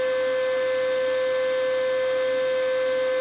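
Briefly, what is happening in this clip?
Vacuum cleaner running steadily: an unchanging motor whine over the hiss of rushing air.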